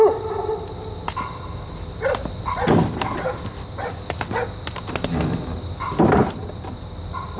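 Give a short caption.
Night ambience.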